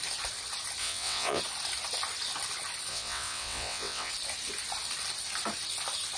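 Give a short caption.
Scattered sharp, hollow knocks of bamboo poles and strips being handled and laid against a bamboo roof frame.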